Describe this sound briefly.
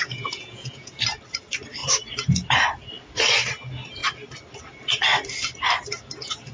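Close-up eating sounds: irregular wet slurps of instant noodles and rice vermicelli in broth, with chewing and small clicks of a plastic fork and spoon against the bowl.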